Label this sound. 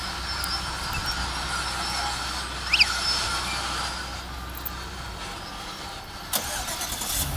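car engine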